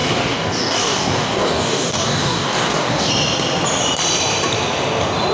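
Badminton rally: sharp racket strikes on a shuttlecock, one every second or so, with shoes squeaking briefly on the wooden court floor, over the steady background noise of a large sports hall.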